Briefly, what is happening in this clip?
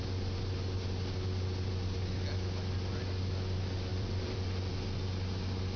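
Light aircraft's piston engine and propeller droning steadily, heard loud from inside the cabin.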